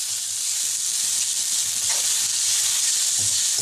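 Chopped mint and greens sizzling as they fry in a pan, stirred with a steel ladle that scrapes against the pan a few times.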